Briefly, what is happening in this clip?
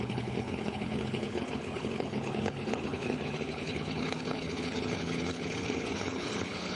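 Pro stock semi truck's diesel engine running hard under load while pulling the sled.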